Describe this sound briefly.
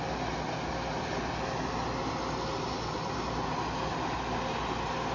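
John Deere four-wheel-drive tractor engine running and driving a grain loader auger, a steady machinery drone with fixed tones.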